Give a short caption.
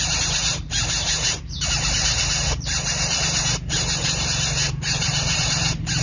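Greater coucal nestling hissing loudly as it begs.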